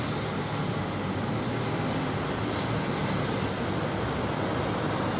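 Steady low drone of diesel machinery from concrete pump trucks running during a concrete pour, with no sudden knocks or changes.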